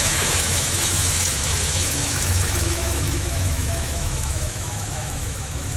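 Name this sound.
frying oil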